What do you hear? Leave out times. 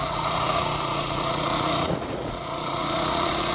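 Dirt bike engine running under throttle while riding a trail.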